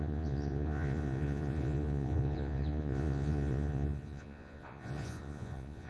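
Long blows through a metal blowpipe (phukni) into the wood fire of a clay chulha, giving a steady low drone that stops about four seconds in as she pauses for breath.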